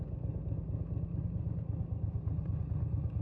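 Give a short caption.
1992 Harley-Davidson Electra Glide's 1340 cc Evolution V-twin running steadily at idle.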